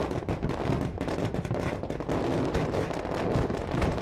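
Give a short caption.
Fireworks shells launching from the barge and bursting overhead at close range, heard from the wheelhouse of the tug pushing the barge.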